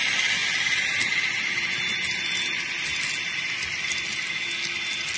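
N-scale model covered hopper cars rolling past on track: a steady high hiss that fades gradually, with light, irregular clicking of the wheels.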